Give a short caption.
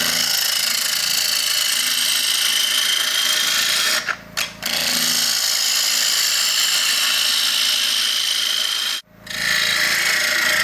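Gouge taking rough cuts across the face of a wide wooden disc spinning on a wood lathe, in several long passes broken by short pauses as the tool comes off the wood.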